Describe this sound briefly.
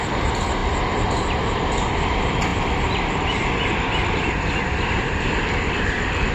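Crows cawing again and again, short calls coming in clusters through the first two-thirds, over a steady low background rumble.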